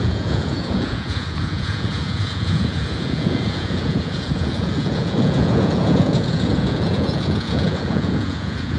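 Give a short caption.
Loaded double-stack container train of well cars rolling past at close range: a continuous rumble of steel wheels on the rails.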